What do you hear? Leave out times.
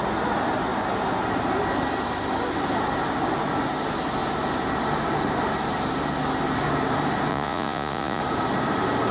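Class 150 Sprinter diesel multiple unit on the move: the steady drone of its underfloor diesel engine with wheels running on the rails.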